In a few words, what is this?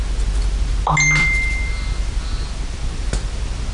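metal parts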